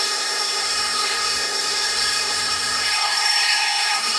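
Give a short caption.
Shapeoko 3 XL CNC router's spindle running with a steady high whine as a 90-degree V-bit engraves letters into pine.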